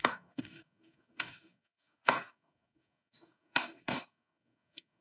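Serving utensil clicking and tapping against a metal serving tray of stew: about nine light, sharp clicks at uneven intervals.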